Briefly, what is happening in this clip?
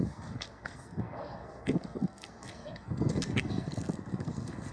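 Indistinct voices in several short bursts, with sharp clicks and knocks scattered throughout.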